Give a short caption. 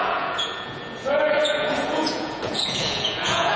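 Indoor volleyball match sound: voices calling out, with ball hits from the rallies.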